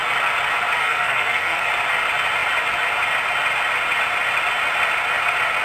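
HO-scale model diesel locomotives and train running along the layout track: a steady mechanical rattle of the models' motors, gears and wheels on the rails.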